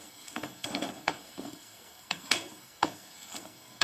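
A spatula stirring cooked leafy greens in a metal pan, knocking and scraping against the pan's side in irregular taps, roughly two or three a second.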